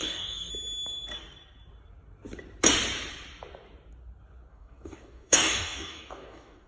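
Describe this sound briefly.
A gym interval timer beeps a countdown: several short high beeps.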